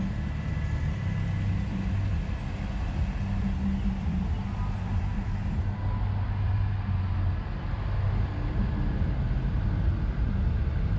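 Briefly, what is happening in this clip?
Fire trucks' engines running with a steady low rumble as a line of fire apparatus drives slowly past, one truck after another.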